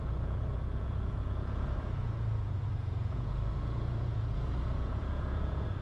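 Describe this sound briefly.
Rented scooter riding on the road: a steady low rumble of wind on the microphone over the scooter's engine hum.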